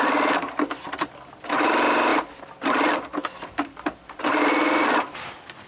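Computerized sewing machine stitching a seam through fabric in short runs, starting and stopping about four times, with small clicks in the pauses between runs.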